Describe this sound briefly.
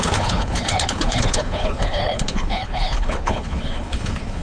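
Ford pickup truck driving slowly over a rough dirt track: a steady low engine and tyre rumble with rattles and knocks as it rides the bumps.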